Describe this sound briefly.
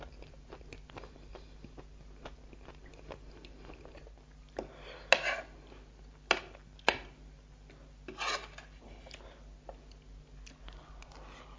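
Close-miked chewing of dry chatpate, a crunchy Nepali snack, with sharp crunches at irregular intervals as spoonfuls are bitten and chewed.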